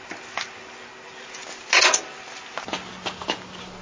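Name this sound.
handling noise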